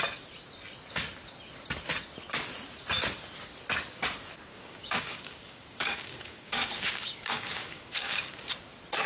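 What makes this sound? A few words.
chopping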